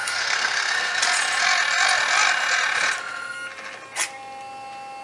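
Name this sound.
RC truck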